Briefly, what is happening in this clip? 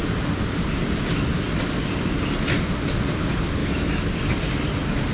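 Domestic cat purring close to the microphone while being stroked: a steady low rumble.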